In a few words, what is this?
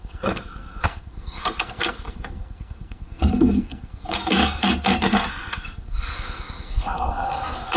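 metal clinks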